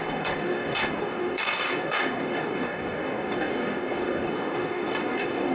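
M&M's candies tapped and slid into a line on a glass tabletop: a few light clicks, with a short scrape about one and a half seconds in.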